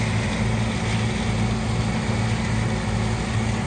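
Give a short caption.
John Deere Turbo 6620 combine harvesting corn: its turbocharged diesel engine and threshing machinery running steadily under load, with a constant low hum.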